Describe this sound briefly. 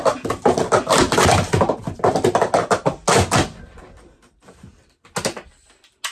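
Plastic sport-stacking cups clattering in a rapid run of clacks as they are stacked up and down on a mat.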